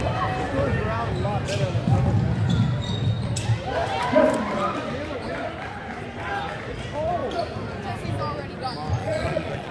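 A basketball bouncing on a gym's hardwood court during play, with spectators talking in the stands.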